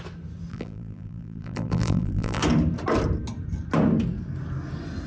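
Key going into a room door's lock and turning, a string of metal clicks and rattles, then the lever handle and latch clacking, the two loudest clicks a little past two and a half and three and a half seconds in, as the door is pushed open. Faint sound from a television left on inside the room follows.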